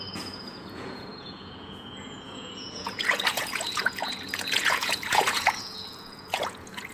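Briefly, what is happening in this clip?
Birds calling and chirping.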